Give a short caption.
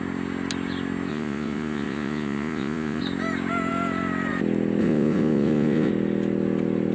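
A motor vehicle's engine running steadily at a constant pitch.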